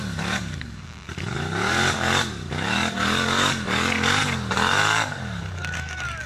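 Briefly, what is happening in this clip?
ATV engine revving hard under load while stuck in a deep mud hole.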